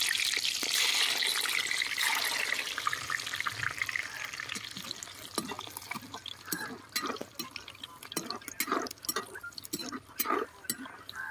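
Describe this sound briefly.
Cashew nuts dropped into hot oil in a black iron kadai.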